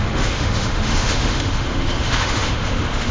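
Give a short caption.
Dennis Dart single-deck bus heard from inside while driving: the engine's pitch rises and falls several times as it speeds up and changes gear, with frequent short knocks throughout.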